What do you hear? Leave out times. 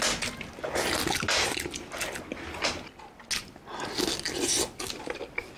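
Close-miked eating by hand: wet chewing, lip smacks and finger-sucking of boiled beef, bone marrow and soft boiled cabbage, with many small irregular clicks.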